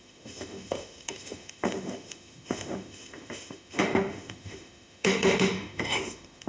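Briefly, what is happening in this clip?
A spatula stirring and scraping a dry, crumbly filling of soya chunks, cabbage and onion around a kadhai, in irregular strokes.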